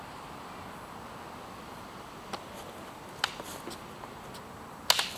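Wooden practice rapiers clacking together in sparring: a few single light taps, then a quick flurry of sharper clacks near the end.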